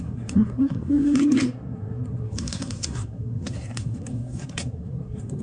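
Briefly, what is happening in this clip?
Clear plastic binder sleeves crinkling and rustling as photocards are slid out of and pushed into the pockets, a run of short scratchy crackles.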